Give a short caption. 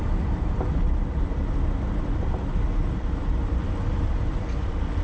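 Car driving, with a steady low rumble of engine and tyres on the road and scattered small clicks.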